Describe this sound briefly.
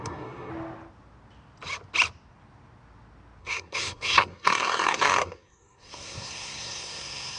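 DeWalt cordless drill/driver working into a deck skirt board: a few short trigger bursts.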